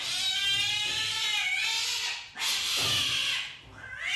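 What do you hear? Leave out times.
Domestic cat yowling in distress while restrained for wound treatment.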